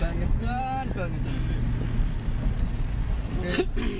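Steady low drone of a car's engine and tyres heard inside the cabin. A man's voice, laughing or calling out, comes in the first second, and a short voice comes near the end.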